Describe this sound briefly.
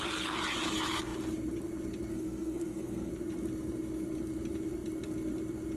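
Electric pottery wheel running with a steady hum as a wet clay mug spins on it, shaped with a metal rib and a hand inside.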